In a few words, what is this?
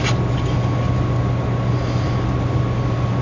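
room hum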